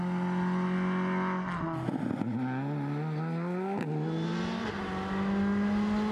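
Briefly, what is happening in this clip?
Rally car engine at full throttle on a special stage, its pitch climbing and dropping back again and again as it shifts up and down through the gears while approaching and passing. A few sharp cracks come when it lifts off the throttle.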